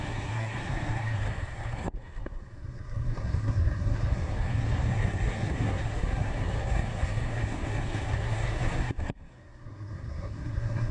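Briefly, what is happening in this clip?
Honda CB500X's parallel-twin engine running steadily as the motorcycle is ridden along a dirt track, under a constant rush of wind and tyre noise.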